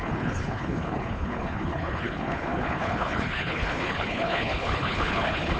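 Steady street traffic noise: a low rumble of cars and engines running, with a bus engine drawing close right at the end.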